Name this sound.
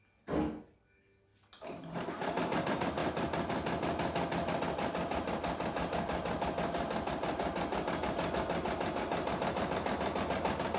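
embroidery machine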